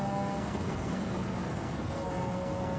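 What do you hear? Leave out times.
Motorcycle engine under way with heavy wind noise on the microphone.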